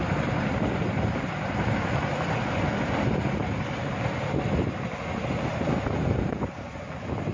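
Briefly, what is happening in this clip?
Two-wheel hand tractor's single-cylinder diesel engine running steadily as it pulls a trailer along a dirt road, with the trailer rattling.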